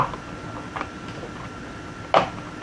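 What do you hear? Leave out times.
Scattered sharp plastic clicks and taps from a laptop's underside compartment cover being pried loose and handled, about half a dozen.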